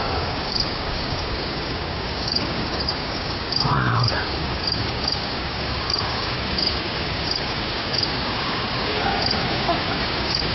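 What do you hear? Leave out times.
Crickets chirping in a steady, evenly spaced rhythm on a summer evening.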